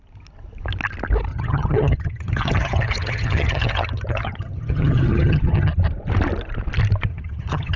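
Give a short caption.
Shallow sea water sloshing, gurgling and splashing around a handheld camera as it moves at and below the surface, coming in irregular surges with a few sharp clicks.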